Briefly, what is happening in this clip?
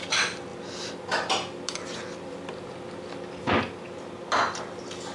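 Steel spoon clinking and scraping against a metal plate as rice and curry are scooped up, in scattered short clicks.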